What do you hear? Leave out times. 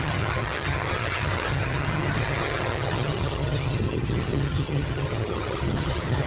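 Small surf breaking and washing up on a sandy beach in repeated swells, with wind buffeting the microphone in low, gusty rumbles.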